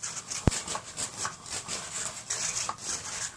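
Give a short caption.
A cat scratching and pawing at a Cat's Meow toy's fabric cover and the carpet.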